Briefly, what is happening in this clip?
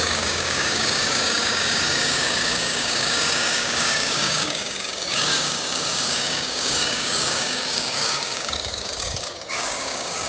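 Makita angle grinder with a grit-impregnated nylon bristle brush running and scrubbing against a painted metal bus body, a steady motor hum under a harsh rasping hiss. The brush is scuffing the old paint around the rivets to give the new paint grip.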